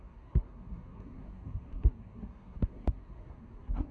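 About five sharp taps at irregular spacing, thumpy and low-heavy, over a faint steady hum.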